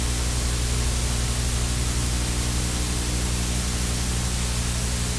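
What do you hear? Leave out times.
Steady electrical hum with a flat hiss over it, unchanging, with no other sound.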